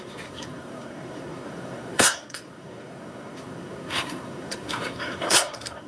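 Sig Sauer P320 CO2 air pistol firing twice, about three seconds apart: two sharp cracks, the first a little over one and a half seconds in and the second near the end.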